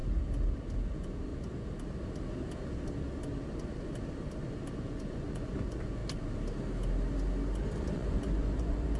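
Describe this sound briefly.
A car driving along a road, heard from inside the cabin: a steady rumble of tyre and engine noise, with a few faint clicks.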